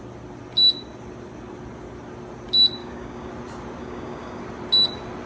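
CUUD tower fan's touch control panel beeping as its buttons are pressed: three short, high single beeps about two seconds apart.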